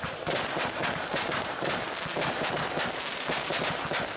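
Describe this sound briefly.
Aerial fireworks display firing in quick succession: a dense, continuous stream of bangs and pops from bursting shells and stars.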